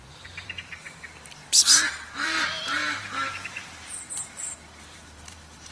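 A short loud noise, then an animal gives four or five short calls in quick succession, each rising and falling in pitch. Three faint high chirps follow a little later.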